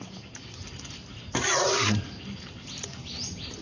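A perforated skimmer ladle sloshing through a metal pot of hot water where catfish pieces are blanching, with one short, loud, splashy rush about one and a half seconds in. Faint bird chirps sound in the background.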